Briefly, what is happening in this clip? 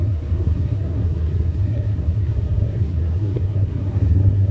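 Diesel train running slowly, heard from aboard, with a steady low engine rumble.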